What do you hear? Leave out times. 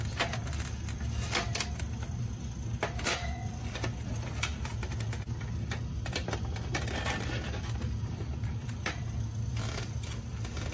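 Hard plastic parts of a small hamster travel cage clicking and snapping as they are handled and fitted together: a handful of scattered sharp clicks.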